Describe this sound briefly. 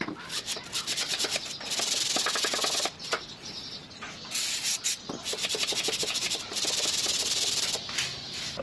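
Aerosol spray from a WD-40 can hissing onto a motorcycle drive chain.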